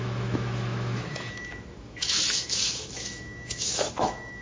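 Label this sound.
molcajete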